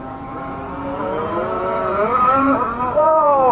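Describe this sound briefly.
Radio-controlled cars running on a dirt track, their motors whining faintly and changing pitch as they speed up and slow down.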